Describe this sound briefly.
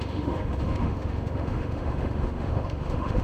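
Outdoor roadside ambience: a steady low rumble with faint scattered clicks.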